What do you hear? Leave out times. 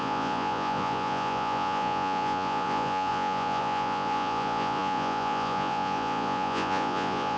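Fire-patrol rail vehicle running along the track.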